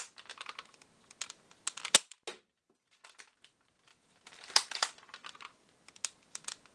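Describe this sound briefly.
Buzz Bee Air Warriors Rogue foam-dart blaster being primed and fired again and again.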